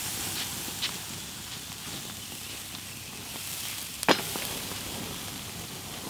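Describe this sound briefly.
Marinated beef ribs sizzling on a charcoal grill, a steady high hiss with a few sharp pops and crackles.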